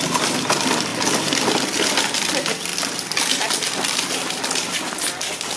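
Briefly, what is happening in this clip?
Plastic wheels of a toddler's push ride-on car rolling over hexagonal paving stones, a steady noise with many small clicks.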